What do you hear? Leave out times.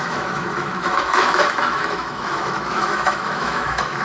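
Skateboard wheels rolling over pavement, with a few sharp clacks of the board, and faint voices.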